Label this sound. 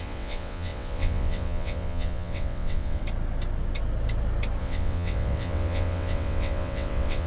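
truck engine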